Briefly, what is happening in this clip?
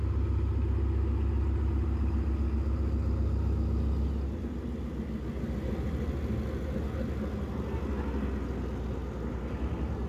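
Diesel locomotive pulling a train past at low speed, its engine a loud, steady deep rumble.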